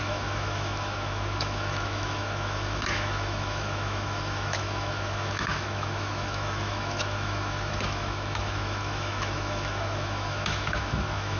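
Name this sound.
spoon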